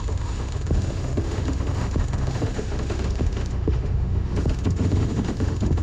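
Steady low rumble of wind on the microphone aboard a sailboat, with irregular knocks and rattles from the boat and its gear.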